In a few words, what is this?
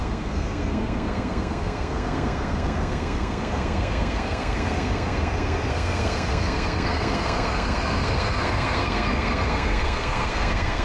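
steam locomotive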